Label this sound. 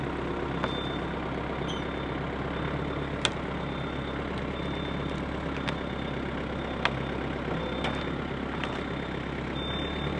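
tractor engine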